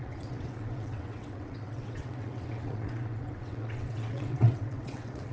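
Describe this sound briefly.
Water from a sink tap running and splashing over a small wet dog being rinsed in a bathroom sink, with a couple of brief knocks along the way.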